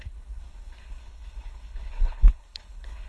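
Paintball gunfire on the field: one sharp, loud pop about two seconds in, with scattered light clicks, over a low wind rumble on the microphone.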